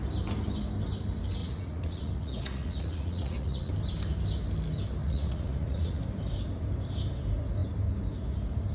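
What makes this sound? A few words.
bird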